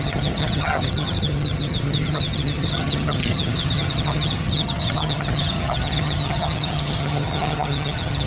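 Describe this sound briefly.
Week-old chicks peeping almost continuously in short, high chirps.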